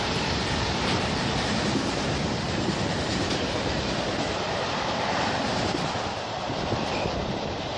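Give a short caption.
Covered car-carrier wagons of a freight train rolling past close by, a steady loud rush of wheel and rail noise with dense clicking of wheels over the track.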